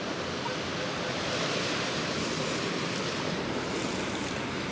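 Ocean surf washing steadily.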